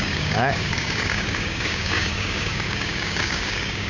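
Hot-water evaporator cleaning machine running steadily, a constant low hum with a hiss of hot water spraying through a car air-conditioning evaporator core.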